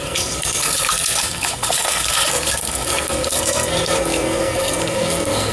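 Long-tailed macaque splashing its hands and head in a plastic tub of water: a quick run of sharp splashes in the first half, then a steadier trickling and dripping of water.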